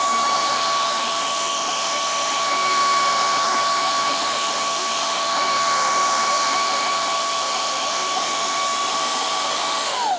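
Hair dryer running steadily with a high motor whine, blowing hot air over a car stereo's circuit board to heat it. About ten seconds in it is switched off and the whine falls in pitch as the motor spins down.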